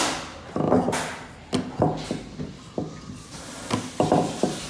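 Wooden rolling pin knocking against a silicone baking mat and table while flattening rounds of bun dough: a string of short, irregular wooden knocks, after a soft swishing rub of hands on dough and mat near the start.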